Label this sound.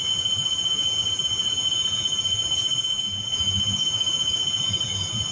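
insects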